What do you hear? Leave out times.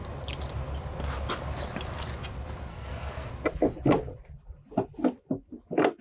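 A low rumble.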